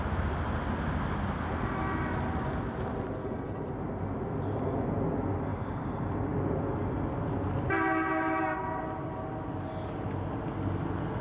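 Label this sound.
train horn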